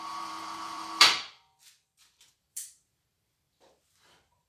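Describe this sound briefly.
Irregular metal clanks, knocks and rattles of steel engine-stand and hoist hardware as a cast-iron V8 block is handled and moved, some knocks ringing briefly.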